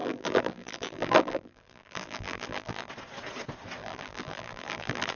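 Hands working the drive belt off a heat-pump tumble dryer's drum and motor pulley: rubbing, scraping and clicking, loudest about half a second and again about one and a half seconds in.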